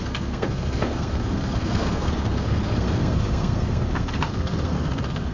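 Cab noise of a DB class E94 electric locomotive: a steady low rumble and hum, with a few short clicks about half a second in and again near the end.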